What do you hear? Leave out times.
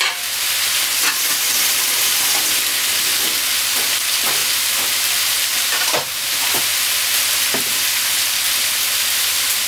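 Pork, carrot, green pepper and onion sizzling steadily in a hot frying pan, with a few short knocks and clatters.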